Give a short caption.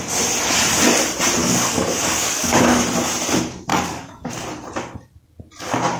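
Cardboard box and plastic wrap being handled during an unboxing: rustling and scraping with a few light knocks.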